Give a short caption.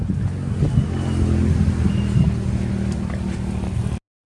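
An engine running with a steady low hum.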